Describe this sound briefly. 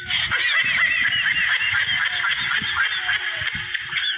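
Basketball shoes squeaking on a hardwood court during live play: many short, high squeaks rising and falling in quick overlapping succession, with scattered low thuds underneath.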